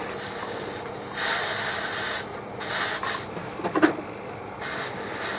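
Flux sizzling in several short hissing spurts as a hot soldering iron and molten solder touch the fluxed join of a whitemetal casting; the longest spurt lasts about a second. A small knock comes about three and a half seconds in.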